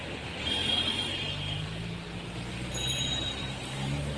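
Road traffic noise with a motor vehicle's engine humming close by, its hum strongest over the second half.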